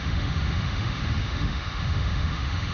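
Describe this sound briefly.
Electric heat gun blowing steadily right next to the microphone: a loud, even rush of air with a deep rumble underneath. It is heating a solder-seal heat-shrink butt connector to melt the solder ring and shrink the tubing.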